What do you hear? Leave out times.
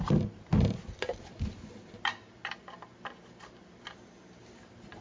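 Hard plastic fingerboard ramp pieces being handled and fitted together on a wooden table.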